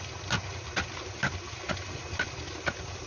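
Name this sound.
knocking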